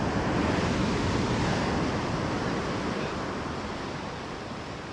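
Ocean surf washing up a sandy beach, a wave's foamy wash loud at first and slowly fading as it spreads and runs back.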